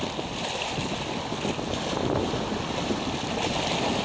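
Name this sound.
sea waves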